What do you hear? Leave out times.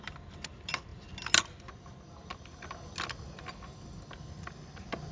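Pipe wrenches clinking and clanking against each other and the metal ball valve as they are repositioned and gripped to tighten the 40 mm valve onto a threaded pipe socket. Irregular sharp metallic clinks.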